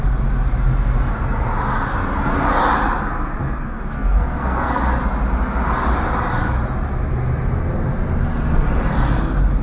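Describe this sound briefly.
Road and engine noise inside a moving car's cabin: a steady low rumble while driving in slow traffic.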